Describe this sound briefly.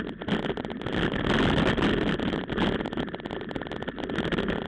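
Mountain bike ridden fast over a rough dirt track, heard from a camera on the bike: a loud, steady rumble of tyres and rushing air, broken by frequent knocks and rattles as the bike jolts over bumps.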